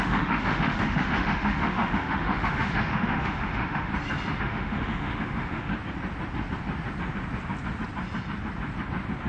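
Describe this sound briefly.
BR Standard Class 5 4-6-0 steam locomotive 73082 working along the line, its rapid exhaust beats and rail noise fading steadily as it moves away.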